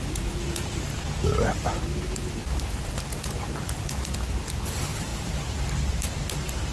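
Mackerel grilling over a charcoal fire: scattered sharp crackles and pops of dripping fat over a low steady rumble, with a short murmur of a voice in the first two seconds.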